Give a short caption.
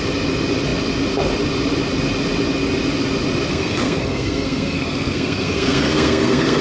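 Quadcopter's electric motors spinning 9-inch deformable propellers.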